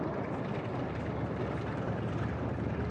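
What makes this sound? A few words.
aircraft engine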